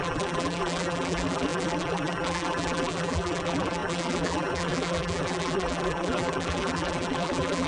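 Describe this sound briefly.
Cessna 152's four-cylinder Lycoming engine and propeller running steadily in flight, heard from outside the fuselage together with a constant rush of air. The sound stays loud and even throughout, with no change in power.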